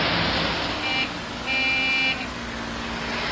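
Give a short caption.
Road traffic: a steady low engine rumble.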